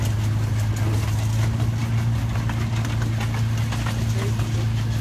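Miniature train locomotive's engine running steadily as the train travels along the track: a low, even drone, with faint clicking from the wheels on the rails.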